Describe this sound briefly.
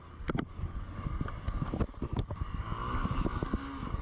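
Hero Xpulse 200 single-cylinder motorcycle engine running hard off-road, with constant knocks and clatter from the bike over rough ground.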